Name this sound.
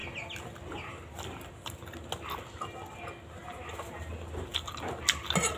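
cutlery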